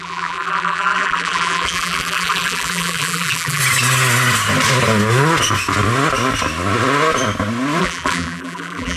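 Rally car engine driven hard on a stage, the revs rising and dropping again and again as it shifts and lifts for the bends, with one sharp crack about seven and a half seconds in.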